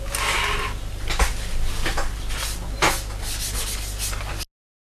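Soft rubbing and scuffing of a small tool worked over the plastic fuselage of a scale model aircraft, with a couple of light handling clicks. The sound cuts off abruptly about four and a half seconds in.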